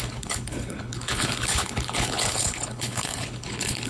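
Crinkling and rustling of packing material being handled, with a few sharp crackles along the way.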